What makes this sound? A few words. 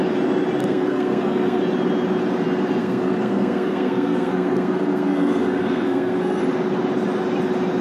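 traffic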